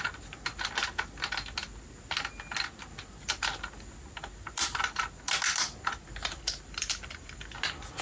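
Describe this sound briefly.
Small screwdriver driving the mounting screws into a 2.5-inch SSD's metal hard-drive caddy: an irregular run of small clicks and light scrapes.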